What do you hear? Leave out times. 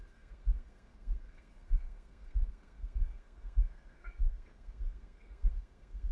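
Footsteps jolting a body-worn action camera while walking.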